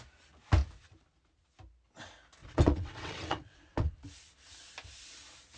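Wooden shoe rack knocking and scraping as it is set down and shifted into place: a sharp knock about a second in, a cluster of knocks and scrapes in the middle, and one more knock a second later. A soft rubbing follows near the end.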